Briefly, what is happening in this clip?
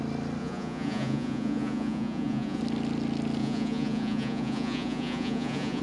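Ride-on floor scraper's motor running steadily, with intermittent crackling as its blade breaks white floor tiles up off the concrete.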